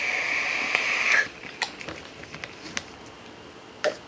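Long draw on a vape: a steady airy hiss with a whistling edge that grows louder and cuts off about one and a half seconds in. Then a few faint clicks and a swallow as beer is sipped from a glass.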